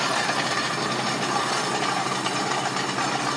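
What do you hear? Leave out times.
Caterpillar wheeled excavator's diesel engine running steadily under working load while the machine spreads soil with its bucket.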